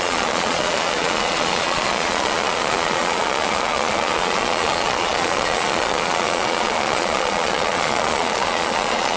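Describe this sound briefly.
A long freight train of loaded container wagons passing at speed on an Indian Railways main line: a steady, unbroken rush of steel wheels on rail.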